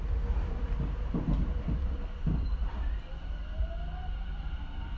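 Tobu 10080 series electric train car (MoHa 12480) pulling away: its IGBT VVVF inverter and traction motors give thin whining tones that rise in pitch as it accelerates, over a steady low running rumble with a couple of low thuds from the wheels.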